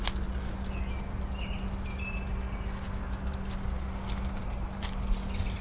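Outdoor yard ambience: a steady low hum with scattered light clicks and taps, and a few faint chirps about a second and a half to two seconds in.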